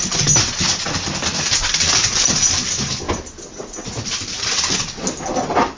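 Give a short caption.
Beagle puppy tearing around the room, its claws skittering and scrabbling on a hardwood floor and a cushioned ottoman.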